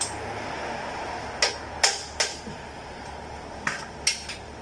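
Several sharp metallic clicks and clinks of a 17 mm wrench on a diesel pickup's oil drain plug as it is worked loose, irregularly spaced, the last few as the wrench is handled at the pit's ledge. A steady low hum runs underneath.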